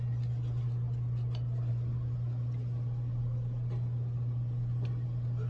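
A steady low mechanical hum of room machinery runs unchanged throughout, with a couple of faint light clicks.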